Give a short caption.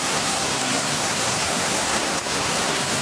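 Mountain stream rushing over rocks: a loud, steady rush of water.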